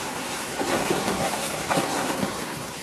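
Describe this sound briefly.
Hot milk sloshing as a wooden paddle stirs it in a large aluminium pot.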